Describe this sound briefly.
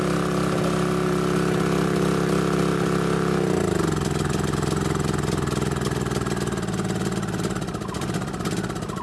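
Small 2.2 kW inverter generator's single-cylinder engine running on biogas fed through a hose instead of petrol.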